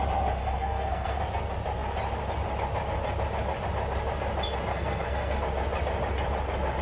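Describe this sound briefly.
Shantui crawler bulldozer's diesel engine running under load with a rapid clatter from its steel tracks as it pushes sand.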